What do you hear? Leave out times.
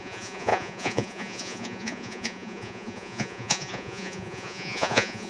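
Scattered light clicks and taps of small objects being handled, over a faint steady hum.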